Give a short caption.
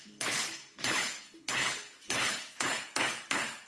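A claw hammer strikes a steel block and an old bearing race, driving new wheel-bearing races into a front wheel hub.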